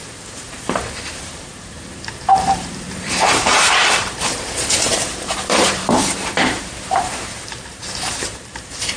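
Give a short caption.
Intermittent handling noises: scattered clicks, knocks and clatter as a plastic CRT projector assembly and a glass jar are moved and set down on a hard floor.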